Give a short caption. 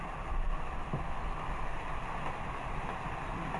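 Motorized Trackmaster toy trains running on plastic track: a steady whirring of small motors and gears.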